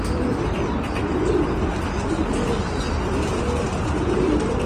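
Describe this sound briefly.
Several domestic pigeons cooing, their low coos overlapping and following one another without a break.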